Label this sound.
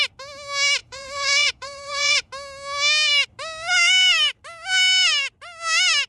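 predator call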